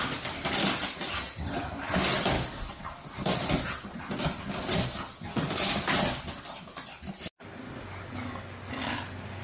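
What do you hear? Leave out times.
An English bulldog tearing at and chewing a cardboard box: a dense, irregular run of rips, crunches and scrapes of cardboard, with the dog's own breathing noises among them.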